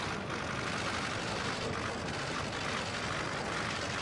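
Steady outdoor ambient noise: an even rushing hiss with no distinct events or clear voices.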